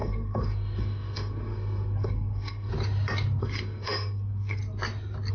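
Metal spoon stirring dry ground spices in a ceramic plate: soft scraping with irregular light clinks of the spoon on the plate, the sharpest clink about three and a half seconds in.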